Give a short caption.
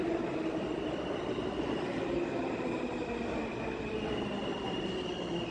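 R160A subway train entering the station and braking to a stop.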